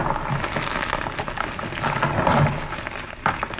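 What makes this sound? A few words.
gym chalk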